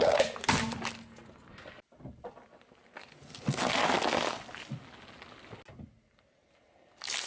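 Car tyre rolling over and crushing things in three bursts: a plastic candy cup cracking and splitting in the first second, broccoli crunching around the middle, and wrapped chocolate bars being flattened near the end.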